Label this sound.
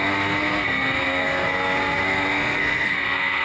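motorcycle engine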